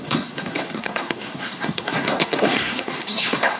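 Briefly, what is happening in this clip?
Clicks, knocks and rubbing as a carpeted deck hatch on a 1997 Skeeter boat is pulled open by its flush ring.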